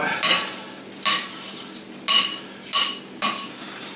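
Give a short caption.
A metal fork scraping Greek yogurt out of a small plastic pot into a ceramic bowl.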